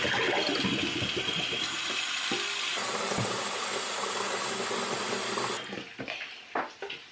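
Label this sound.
water tap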